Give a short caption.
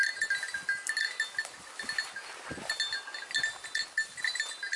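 Small metal bells jingling irregularly throughout, their ringing notes hanging on between strikes.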